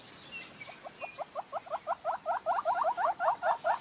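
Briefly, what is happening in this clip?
Yellow-billed hornbill calling.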